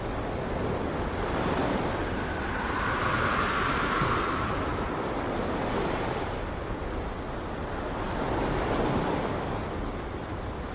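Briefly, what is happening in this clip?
Ocean waves breaking and washing over shoreline rocks.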